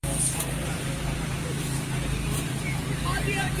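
A truck engine idling with a steady low hum, cutting in suddenly just after the start. Faint voices near the end.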